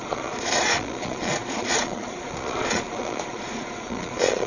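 A handful of short, irregular scratchy strokes of a file or sanding stick on a small photo-etched metal part, smoothing away the attachment points left from the fret.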